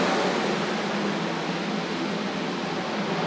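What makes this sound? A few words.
air purifier fan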